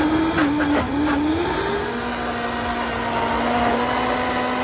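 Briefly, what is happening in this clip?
Vitamix blender motor running on a thick smoothie.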